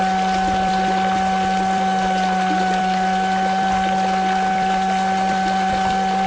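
Small electric motor, as in a miniature water pump, running at a steady high whine with a low hum beneath, over the rush of moving water.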